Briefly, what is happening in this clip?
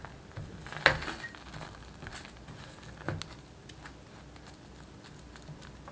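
Silicone spatula stirring and scraping a thickening egg-yolk custard in a saucepan: faint, with scattered light taps and scrapes.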